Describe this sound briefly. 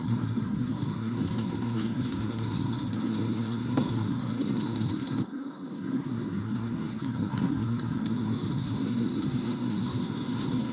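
Salmon fillet frying in hot oil in a pan.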